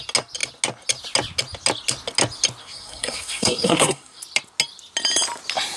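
Metal tool clicking and clinking against the cast-iron gearbox housing of a walk-behind tractor as its bolts are undone: a fast run of short sharp clicks, with a louder, longer scrape about three and a half seconds in.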